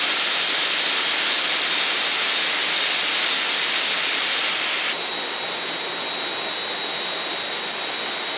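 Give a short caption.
Steady rain falling, an even hiss.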